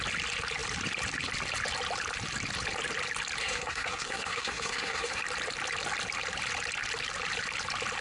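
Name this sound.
stream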